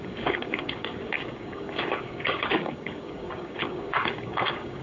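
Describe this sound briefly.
A cat eating cat food from a glass bowl: irregular crunches and clicks of chewing and of the food and teeth against the bowl, coming in little clusters.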